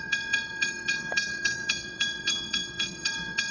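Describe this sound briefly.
Westinghouse hybrid level crossing bell ringing with rapid, even strikes, warning that a train is approaching the activated crossing.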